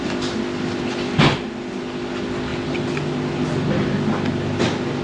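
A single sharp knock about a second in, over a steady background hum.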